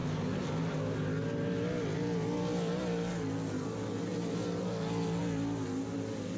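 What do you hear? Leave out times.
Winged dirt-track sprint car engines running hard around the oval. The sound is loud and steady, with the engine pitch rising and falling as the cars lap.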